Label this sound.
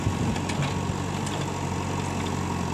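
backhoe loader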